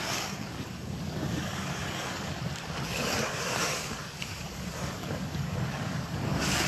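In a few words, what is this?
boat hull wash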